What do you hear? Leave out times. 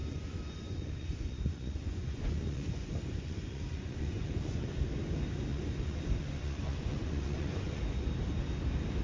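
Freight train of tank cars rolling past: a steady low rumble of wheels on rail.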